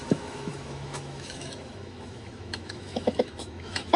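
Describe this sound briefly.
Knife and fork scraping and clicking against a plate while cutting through grilled pork belly.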